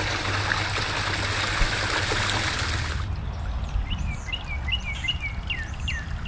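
Small stream trickling and splashing out of a stone-arch culvert, cutting off suddenly about three seconds in. Then a bird gives a quick series of short, falling chirps.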